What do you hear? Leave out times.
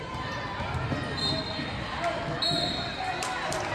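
A basketball bouncing on a gym's hardwood court during play, with voices of players and spectators calling out through the hall.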